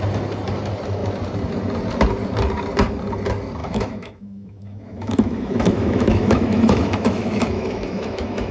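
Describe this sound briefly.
O gauge model train running on the layout track, a rattling mechanical clatter of wheels on rails.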